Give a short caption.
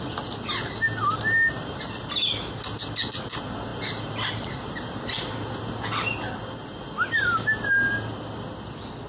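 Rainbow lorikeet giving short, sharp chirps in scattered clusters, with two brief whistled notes that dip and rise.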